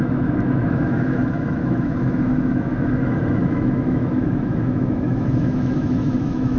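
Traeger wood pellet grill running: its fan gives a steady, even hum.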